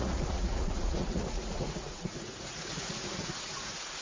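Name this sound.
thunder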